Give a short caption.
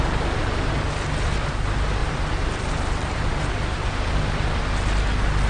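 Steady rushing, hissing noise of water, even throughout, with a faint low hum underneath.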